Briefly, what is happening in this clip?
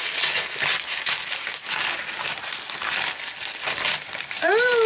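Crinkling and rustling of a thin raincoat-material foldable shopping bag and its pouch being handled, opened and shaken out.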